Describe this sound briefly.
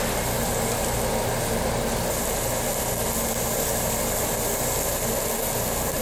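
Pork shoulder sizzling steadily on a ridged grill pan over charcoal.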